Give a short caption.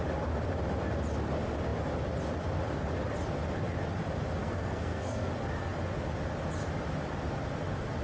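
Steady low rumbling background noise, with a few faint, short, high falling chirps scattered through it.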